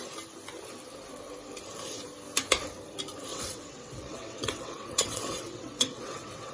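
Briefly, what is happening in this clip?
A metal spoon stirring and scraping an onion, tomato and curd masala frying in oil in a steel pressure cooker, over a steady sizzle.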